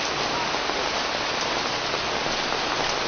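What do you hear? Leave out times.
Heavy rain falling steadily, a dense even hiss of drops striking the ground and surroundings.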